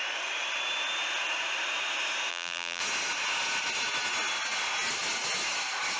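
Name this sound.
circular saw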